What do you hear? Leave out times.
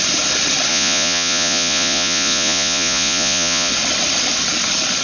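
Faucet running a full stream into a sink already filled with water, a steady splashing rush with little air left sputtering in the line as the refilled water heater is purged.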